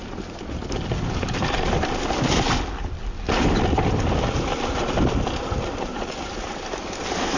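Mountain bike riding along a leaf-covered forest singletrack: wind rumbling on the camera microphone, with the tyres rolling and rustling through dry fallen leaves.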